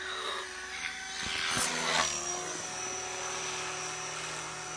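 KDS 550 radio-controlled electric helicopter in flight: main rotor whirring under a steady high motor whine, swelling louder about two seconds in, then holding steady.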